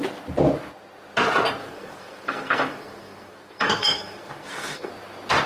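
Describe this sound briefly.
Kitchen work sounds: about ten irregular knocks and clatters of wooden and hard items being handled, opened, shut and set down.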